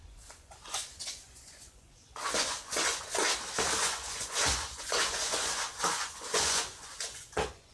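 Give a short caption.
Gritty scraping and crunching of wet cement mortar being scooped from a plastic basin with a tin can and packed by hand into a wire-mesh form. It comes in irregular bursts.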